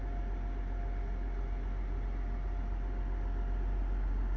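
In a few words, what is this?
diesel train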